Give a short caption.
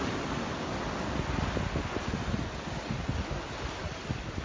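Surf breaking and washing against the rocks of a jetty, a steady rushing wash, with wind buffeting the microphone.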